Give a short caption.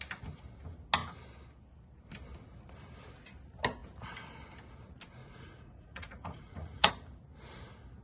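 Scattered sharp metal clicks and clinks of a socket and breaker bar being fitted onto motorcycle frame bolts.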